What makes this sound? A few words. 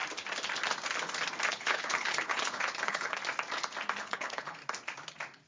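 audience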